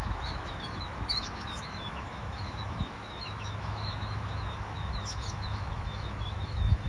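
Small birds chirping repeatedly with short, high calls over open water, above a steady low rumble, with a louder low bump near the end.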